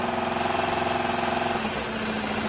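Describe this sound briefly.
Air-cooled twin-cylinder motorcycle engine running steadily at idle while warming up, its helical camshaft set to minimum duration like a standard cam.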